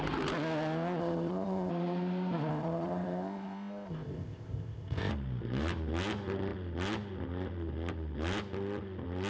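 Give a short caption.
Rally car engines at full throttle with gear changes.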